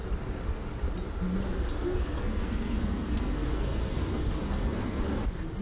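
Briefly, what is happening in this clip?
Steady rush of wind on the microphone and street car traffic while riding a BMX bike down a busy city street, with a few light clicks scattered through it.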